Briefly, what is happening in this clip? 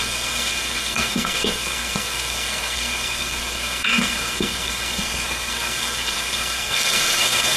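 Pork fried rice sizzling in a hot wok as it is stirred with a silicone spatula: a steady frying hiss with a few scrapes and knocks of the spatula against the pan.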